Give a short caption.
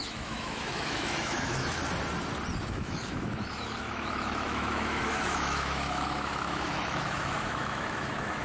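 A few bird chirps.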